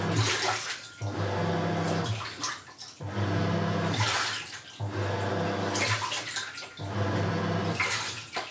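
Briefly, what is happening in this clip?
Toshiba Star Crystal Drum 5 kg top-loading washing machine agitating its load in the rinse cycle.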